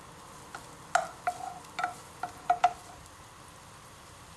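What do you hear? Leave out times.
Wooden spatula stirring chopped spring onion in a non-stick saucepan, knocking against the pan again and again, each knock with a short ringing tone, over a faint sizzle of frying.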